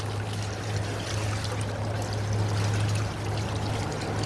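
Water trickling and rushing along the hull of a small jon boat under way, over the steady low hum of a Minn Kota electric trolling motor.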